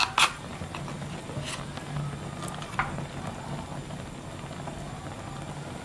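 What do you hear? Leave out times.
Metal utensils clinking sharply against the shells and pot of a seafood hotpot.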